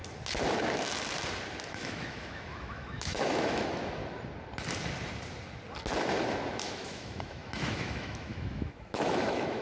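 Aerial fireworks bursting overhead: four loud bangs, spaced roughly two and a half to three seconds apart, each trailing off over a second or so, with smaller pops in between.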